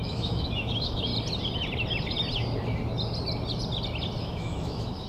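Songbirds chirping and twittering in quick overlapping calls over a steady low background noise, a nature ambience that fades out at the end.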